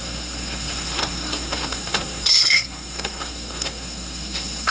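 Two champagne glasses clinking together once, a bright ringing clink about two and a half seconds in, over faint ticking and a steady low hum. A brief sharp sound comes near the end.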